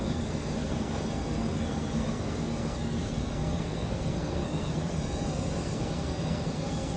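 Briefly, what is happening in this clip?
Steady drone of an industrial shop floor.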